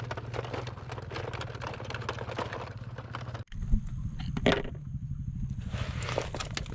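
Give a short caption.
Plastic toy crane truck rolling over dry dirt, its wheels giving a dense, steady crackle of grit over a low rumble.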